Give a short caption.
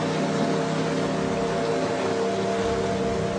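Loud, steady rushing of a shallow woodland stream running over rocky rapids, under a low drone of held tones.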